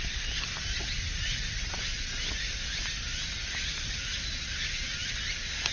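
A steady high hiss of an insect chorus, dotted with many short high chirps, over a faint low rumble of wind.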